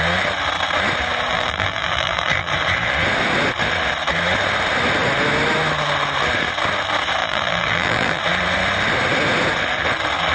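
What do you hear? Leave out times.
HPI WR8 Flux 1/8-scale brushless electric RC rally car heard from onboard while driving hard: the motor and gear whine rises and falls with the throttle over a steady rush of tyre and road noise.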